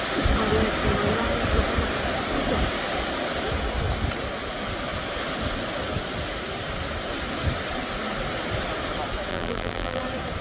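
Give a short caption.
Small waves breaking and washing up a sandy beach, with wind rumbling on the microphone and faint voices in the background.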